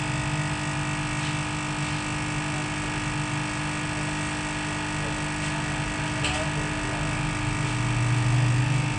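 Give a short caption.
Hot air rework station blowing a steady, humming stream of hot air from beneath a phone circuit board to melt the solder and seat a newly soldered charging jack.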